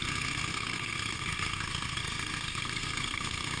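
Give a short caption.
Vintage motorcycle engines idling and running at low revs, close to the microphone, with scattered short clicks.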